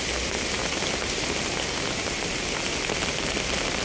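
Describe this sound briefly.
Steady rain falling, an even hiss full of small drop ticks.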